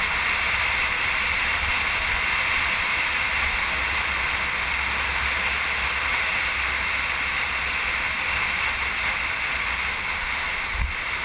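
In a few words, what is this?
wind noise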